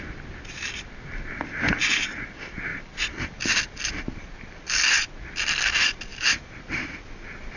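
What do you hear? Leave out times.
Boots scuffing and scraping on bare granite on a steep downhill walk.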